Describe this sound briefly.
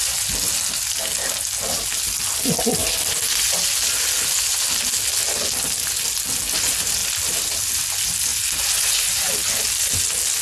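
Meat sizzling in a cast-iron skillet, with occasional clicks of tongs and a knife against the pan as it is cut up and turned.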